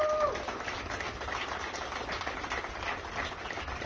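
Crowd applauding, with one voice giving a short held whoop at the very start.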